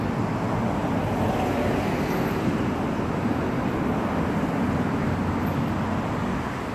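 Steady road traffic noise from cars passing on a busy street, dropping a little in level near the end.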